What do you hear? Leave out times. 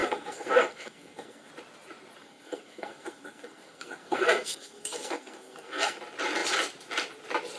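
Rope being threaded and pulled through holes in a rubber tyre: faint, irregular rustling and scraping of rope on rubber.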